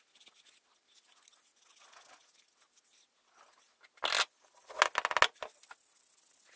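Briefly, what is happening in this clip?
Hand rubbing a cloth over a wooden cutting board, faint scraping spells with scattered light knocks and clicks as the board is turned and shifted on the bench.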